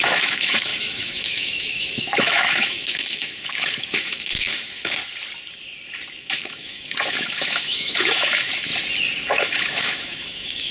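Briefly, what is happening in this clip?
Footsteps of a person wading in rubber waders through shallow floodwater and wet grass, splashing and sloshing at each step.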